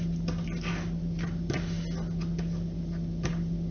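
Kitchen knife slicing raw chicken breast on a plastic cutting board, giving a few faint, irregular taps as the blade meets the board, over a steady low hum.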